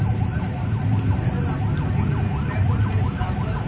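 Emergency vehicle siren in a fast rising-and-falling yelp, about two cycles a second, over a low rumble of street traffic.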